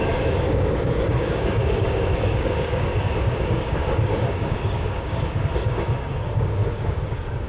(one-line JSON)
{"title": "Tamsui District, New Taipei City - Next to the woods", "date": "2016-08-19 18:53:00", "description": "Insect sounds, Traffic Sound, MRT trains through, Footsteps, Bicycle sound\nZoom H2n MS+XY +Sptial Audio", "latitude": "25.17", "longitude": "121.45", "altitude": "12", "timezone": "Asia/Taipei"}